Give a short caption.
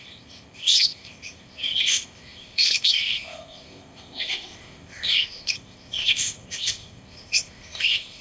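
Rosy-faced lovebirds chirping: short, sharp, high chirps at an irregular pace, sometimes several in quick succession.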